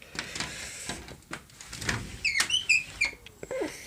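Aluminium-framed sliding glass door being slid open by hand, its frame clicking and scraping along the runner, with a few short high squeaks about two and a half seconds in.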